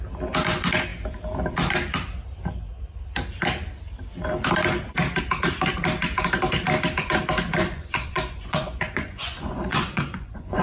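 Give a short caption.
Parallel-shaft speed reducer turned by hand at its universal-joint input shaft: a long series of light metallic clacks as the meshed spur gears and the joint take up play, each ringing briefly.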